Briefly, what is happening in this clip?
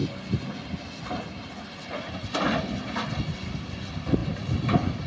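Hydraulic excavator's diesel engine running and revving up and down as it digs and loads soil and rock into a dump truck. Several sharp knocks through the swings: the bucket and falling rock striking the truck's steel bed.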